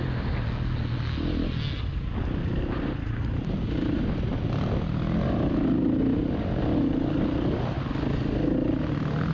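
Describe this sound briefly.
KTM EXC 250 F single-cylinder four-stroke enduro motorcycle engine under way off-road, its revs rising and falling continuously as the throttle opens and closes. A few short knocks stand out against the engine, and there is a steady low rumble underneath.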